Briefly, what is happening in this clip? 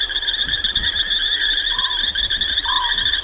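Night chorus of frogs and insects: two steady high-pitched trilling bands.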